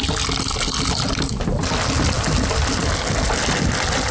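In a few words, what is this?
pouring water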